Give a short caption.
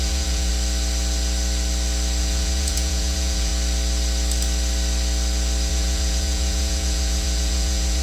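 Steady low electrical mains hum with a ladder of overtones over faint hiss, the background noise of the recording chain.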